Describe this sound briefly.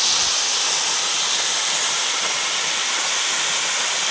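Waterfall pouring onto a rocky stream bed.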